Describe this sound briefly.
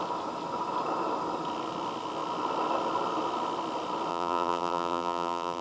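A Roundhouse Engineering 'Karen' 16 mm live-steam locomotive standing in steam, hissing steadily.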